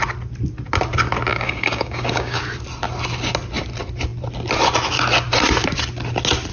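Glossy paper checklist rustling and scraping against a cardboard blind box as it is worked out of the box, with a few sharp crinkles and clicks between about five and six and a half seconds in.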